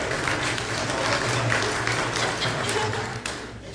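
Congregation applauding in a large room, many scattered claps with some murmured voices, dying away near the end.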